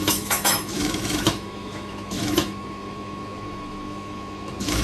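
Cotton blouse fabric rustling and crinkling as it is handled and smoothed on a sewing machine table, with a few short sharp handling noises and a louder rustle near the end, over a steady electric hum.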